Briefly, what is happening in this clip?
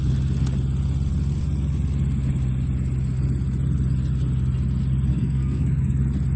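Tractor engine running steadily at an even speed, a low, constant drone with no changes in pitch.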